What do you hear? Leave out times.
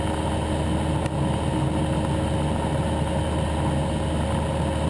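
Cessna 172N Skyhawk's four-cylinder Lycoming O-320 engine and propeller running steadily in cruise flight, a loud even drone that does not change.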